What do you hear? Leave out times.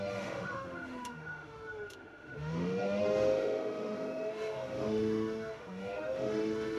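Echo leaf blower's small engine running at high throttle.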